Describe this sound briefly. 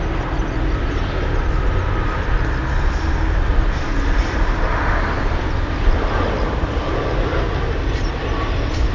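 Airbus A320 airliner's jet engines on final approach: a steady low rumble and hiss that slowly grows louder as the plane nears touchdown.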